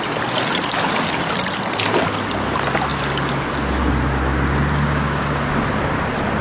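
Creek water running and splashing: a steady rush full of small splashy clicks, with a low hum joining about two seconds in.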